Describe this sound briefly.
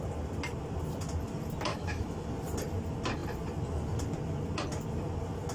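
Hand-operated fly press with a drawing attachment drawing out a glowing pattern-welded steel billet.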